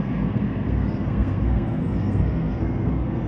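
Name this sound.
background noise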